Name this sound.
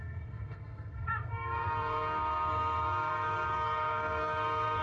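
train horn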